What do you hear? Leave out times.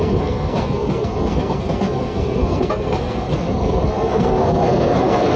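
Indian Railways express train running at speed, heard from aboard: a steady rumble of wheels on rail with repeated clicks over the rail joints.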